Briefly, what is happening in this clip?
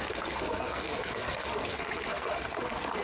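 Shallow river water running and trickling steadily over flat rock ledges.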